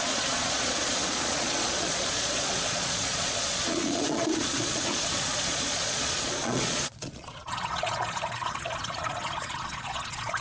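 Water rushing steadily through a toilet and its drain line. After a brief break about seven seconds in, a lower, more uneven flow follows: water running freely down the open drain pipe, a sign the backed-up line is clear.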